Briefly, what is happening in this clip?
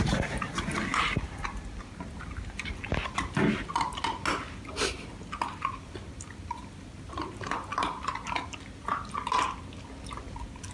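Puppies crunching dry kibble off the floor: faint, irregular crunches and clicks, with a few sharper ones.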